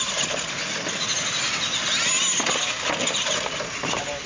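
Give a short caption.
Two radio-controlled monster trucks racing on dirt, their electric motors and gearboxes whining high and tires churning the dirt.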